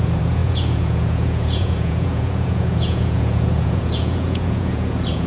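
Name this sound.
bird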